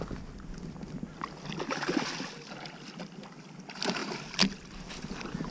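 A hooked bass splashing and thrashing at the water's surface close to the bank, with two sharp knocks a little after three and a half seconds in.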